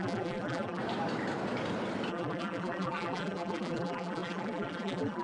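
Steady babble of many people talking at once at crowded outdoor restaurant tables, no one voice standing out, with scattered faint clicks.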